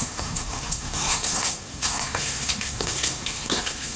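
Paper sticky notes being peeled off a planner page and handled, with fingers brushing the paper: a scatter of short, faint rustles.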